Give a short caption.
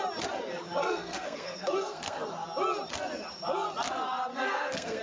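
A dense crowd of men shouting and chanting together in mourning.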